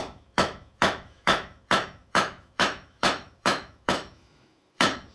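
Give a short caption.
Hand hammer striking a hot steel bar on an anvil, drawing out a taper for the poker's hook end.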